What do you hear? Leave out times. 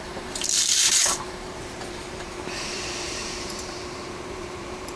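A hand grabbing and shifting a metal desk-lamp shade on its boom arm: a few light clicks.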